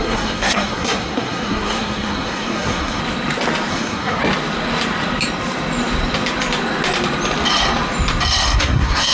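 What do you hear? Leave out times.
Green silver birch being turned on a foot-powered pole lathe. After a few scattered knocks.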